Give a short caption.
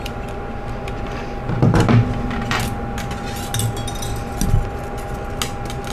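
Sterling silver half-round wire being coiled by hand around a bundle of square silver wires: small metallic clicks, ticks and rustles as the wire is pulled through and wrapped, with a few sharper clinks. A faint steady hum runs underneath.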